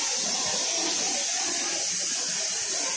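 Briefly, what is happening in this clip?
Steady, loud rush of running water in an indoor pool enclosure, an even hiss that does not change, with indistinct background voices underneath.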